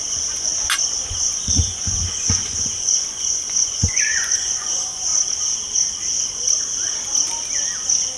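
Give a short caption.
A steady, high-pitched chirring chorus of insects that runs without a break, with a few faint clicks and low soft thumps beneath it.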